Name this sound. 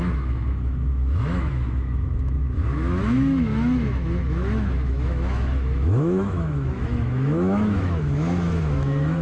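snowmobile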